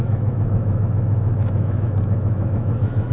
Bern, Schweiz - Bern, Linie 7, Kaufmännischer Verband bis Steigerhubel
Tram ride Recorded with an Olympus LS 12 Recorder using the built-in microphones. Recorder hand held.
Verwaltungsregion Bern-Mittelland, Bern/Berne, Schweiz/Suisse/Svizzera/Svizra, 3 September 2021, 08:30